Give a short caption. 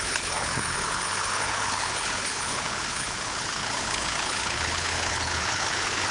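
Delivery truck engine running at idle, a steady low hum, with a couple of sharp clicks early on.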